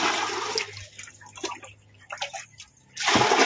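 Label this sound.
pouring water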